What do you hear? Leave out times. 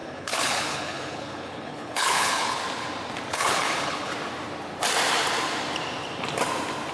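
Badminton rackets striking a shuttlecock back and forth in a rally.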